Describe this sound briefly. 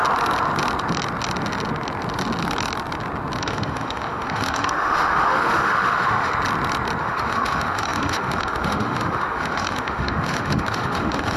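Continuous road and vehicle noise with wind on the microphone.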